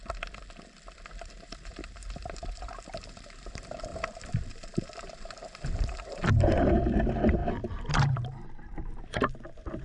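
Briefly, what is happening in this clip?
Muffled water noise on an underwater camera.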